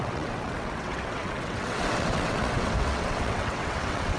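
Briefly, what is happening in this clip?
Small sea waves breaking and washing on the shore: a steady rushing surf hiss that grows louder a few times.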